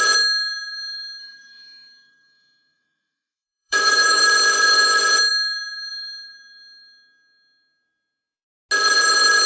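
An old telephone's bell ringing three times, some five seconds apart. Each ring lasts about a second and a half, and the bell's tone fades away after each one.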